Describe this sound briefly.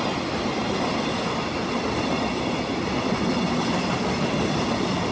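Electric freight train passing through a station at speed.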